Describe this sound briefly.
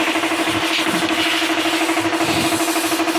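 Small single-cylinder air-cooled boat engine running steadily on a stand, a steady hum with a fast, even pulse. It has a leak, which the mechanic calls "singaw".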